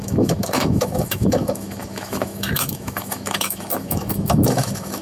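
Irregular metallic clinks and rattles of a steel jack stand and trolley jack being handled as the car is let down off its stands.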